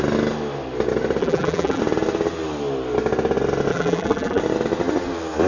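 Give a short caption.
Aprilia RS 125 race bike's single-cylinder two-stroke engine revving.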